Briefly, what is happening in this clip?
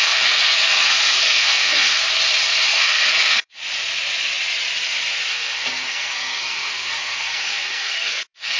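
Vegetables sizzling in hot oil in an aluminium kadai as a steady hiss.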